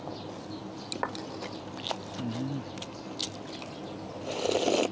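Eating sounds at a meal: a sharp click about a second in and a few small clicks, a brief low hum of a voice, then a slurp from a bowl of kimchi stew near the end.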